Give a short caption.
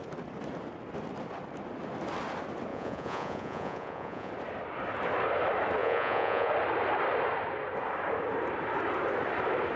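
Four-engine Airbus A340 jet landing.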